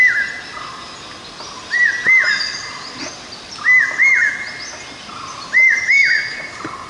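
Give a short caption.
A bird calling loudly.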